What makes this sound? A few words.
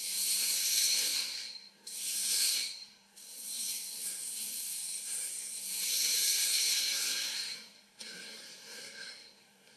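wood lathe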